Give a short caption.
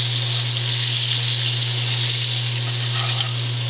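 Breaded rock cod fillets shallow-frying in hot oil in a cast-iron skillet: a steady, even sizzle, with a steady low hum underneath.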